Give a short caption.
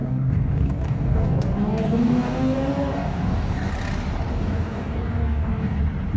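Car engine and road noise heard from inside the cabin while driving.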